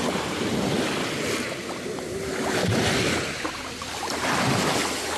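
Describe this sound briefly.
Small waves washing onto a pebble shore.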